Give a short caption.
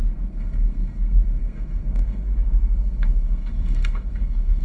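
Jiekai modular motorcycle helmet being pulled on and its chin strap worked.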